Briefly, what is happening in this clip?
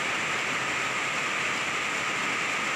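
Heavy rain pouring down in a steady, unbroken downpour.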